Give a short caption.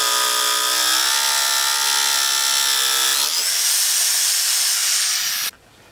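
Corded electric jigsaw cutting a notch into a wooden deck board, its motor running at a steady whine.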